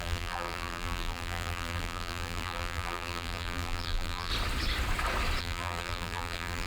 Povoa Das Leiras, Portugal, well - PovoaDasLeirasWell
walk through the village with binaural microphones, from time to time manipulating objects. recorded together with Ginte Zulyte. Elke wearing in ear microphones, Ginte listening through headphones.